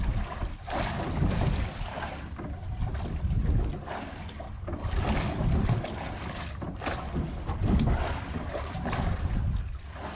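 Wind gusting on the microphone over open sea: a heavy low rumble that swells and drops every second or two, with sea water washing against the side of the boat.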